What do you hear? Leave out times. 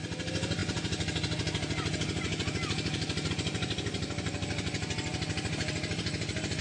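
A small engine running steadily.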